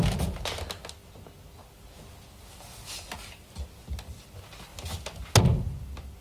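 An old wooden wardrobe being handled: two dull thumps in a small room, one just after the start and a louder one near the end, with faint light taps between them.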